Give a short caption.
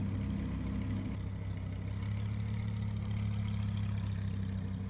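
Lamborghini Huracán's V10 idling steadily.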